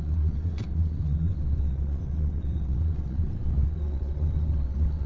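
Road and engine noise heard inside a moving car's cabin: a steady low rumble.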